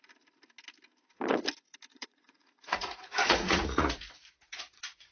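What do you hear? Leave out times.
Plastic dehumidifier housing being taken apart with hands and a screwdriver: a string of sharp clicks and knocks from plastic panels and clips, with two longer stretches of scraping and rattling as panels are worked loose and lifted off.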